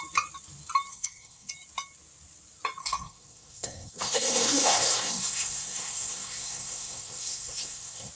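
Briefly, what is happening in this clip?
A spoon scrapes and knocks against the pan while the masala is stirred, each stroke giving a short ringing clink.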